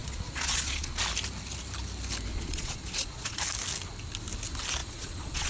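Footsteps crunching through dry fallen leaves on grass, a string of irregular crackles.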